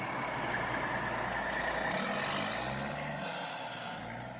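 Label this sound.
vehicle engine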